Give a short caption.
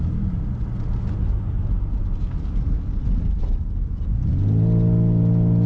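2007 Ford Mustang's 4.0-litre V6 engine and road rumble heard from inside the cabin while driving.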